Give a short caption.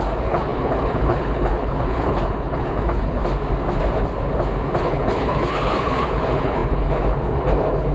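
Subway train running through a tunnel, heard from on board: a steady rumble with irregular clicks from the wheels on the rails.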